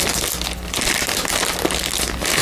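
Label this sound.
plastic bag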